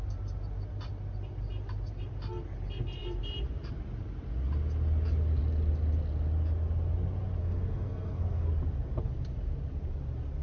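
Low rumble of a car's engine heard inside the cabin while moving through slow traffic, getting louder about halfway through. A short, high horn toot from another vehicle sounds about three seconds in.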